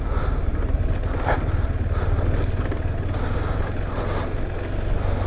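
Motorcycle engine running steadily as the bike is ridden along a rough off-road trail, with a low steady drone and wind noise on the microphone.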